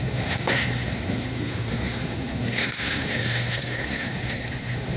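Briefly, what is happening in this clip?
Tomato plant leaves and stems rustling and tearing in short bursts as ripe tomatoes are pulled off by hand.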